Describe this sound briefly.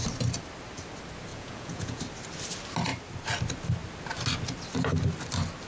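Scattered taps, clicks and scrapes of a steel ruler and kitchen knife on a silicone baking mat as thin cookie dough is cut into squares. They come in small clusters with quiet gaps between.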